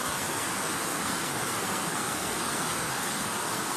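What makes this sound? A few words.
river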